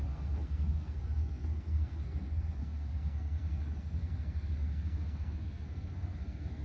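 Wind buffeting the microphone: a steady low rumble with a faint haze of outdoor noise above it.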